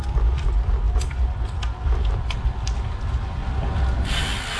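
Road bike rolling over a rough, gravel-patched road surface: a heavy low rumble through the bike with scattered sharp clicks of small stones. About four seconds in it gives way to a smoother, steadier hiss.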